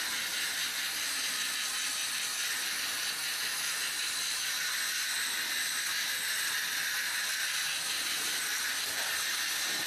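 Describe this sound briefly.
LEGO Mindstorms NXT robot's servo motors and gear trains whirring steadily as the robot drives, a high, even mechanical hiss.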